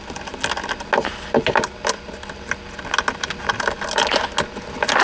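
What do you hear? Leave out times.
An aluminium photomultiplier housing and its small metal parts being handled and taken apart by hand: irregular metallic clinks, rattles and short scrapes.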